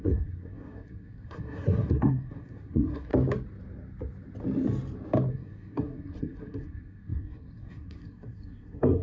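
Plastic body of a steam iron being handled on a wooden tabletop: irregular knocks and sliding rubs as it is turned and set down, with a sharp knock about three seconds in and another near the end.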